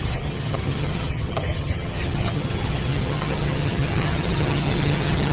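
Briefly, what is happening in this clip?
Steady roar of the Rhine Falls, a large waterfall crashing over rocks: a deep, even rushing noise.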